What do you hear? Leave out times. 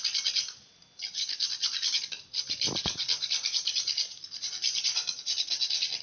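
A whole nutmeg being grated on a small hand-held metal grater: rapid, rhythmic rasping strokes in runs, broken by short pauses.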